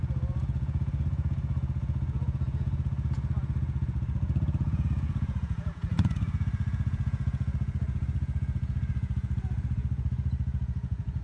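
Trials motorcycle engine running at low, steady revs while the bike balances on the rocks, with one sharp knock a little past halfway, just after the engine briefly dips.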